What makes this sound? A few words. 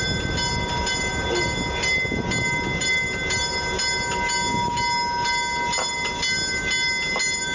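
locomotive bell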